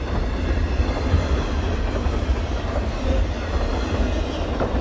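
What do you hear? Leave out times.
Double-stack container cars of a freight train rolling past, a steady rush of wheels on rail with clacking.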